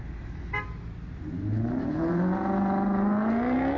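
Maserati GranTurismo's V8 through a Tubi exhaust accelerating away, the exhaust note growing loud and rising in pitch from about a second in. A short horn beep sounds about half a second in.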